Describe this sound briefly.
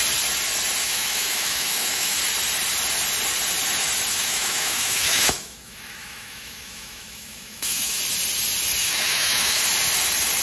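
Eastwood Versa-Cut 60 plasma cutter torch cutting scrap steel: a loud, steady hiss of air and arc.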